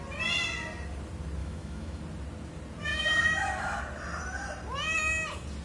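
Persian cat in labour meowing three times, the middle call the longest.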